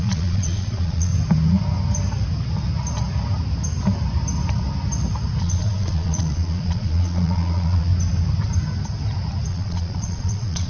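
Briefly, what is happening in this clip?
Outdoor ambience among trees.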